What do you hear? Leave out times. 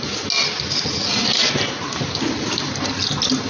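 Steel ladle skimming oil off a pot of chicken nihari.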